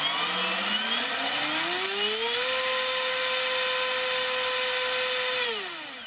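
NTM Propdrive 3842 1300kV brushless motor driving an 8x8 APC propeller on a 4-cell LiPo in a full-throttle thrust run. The pitch rises as it spools up over about three seconds, holds steady for about three seconds, then falls as it winds down near the end.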